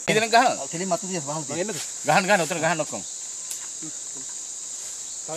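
Steady high-pitched drone of forest insects, with men talking over it for the first three seconds and again briefly near the end.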